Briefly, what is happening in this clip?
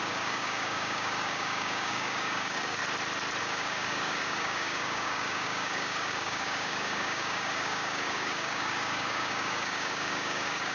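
Steady, unbroken machine hiss with a faint steady whine, unchanging throughout.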